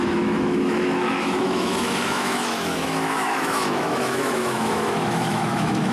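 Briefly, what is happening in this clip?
A pack of Super Street stock cars running together around a short asphalt oval, several engines heard at once.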